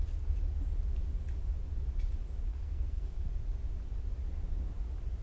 Denmark, ME - Beaver Pond Rd
Walking around the woods. Recorded with Usi mics on a Sound Devices 633